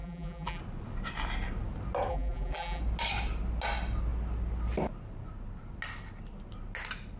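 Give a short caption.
Metal cutlery clinking and scraping against the edges of plates and a mixing bowl as chopped carrots, onions and garlic are pushed off into the bowl: a dozen or so sharp clinks at irregular intervals.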